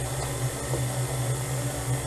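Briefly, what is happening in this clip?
Electric stand mixer beating cake batter at low speed, a steady motor hum.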